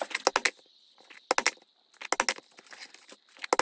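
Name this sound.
mallet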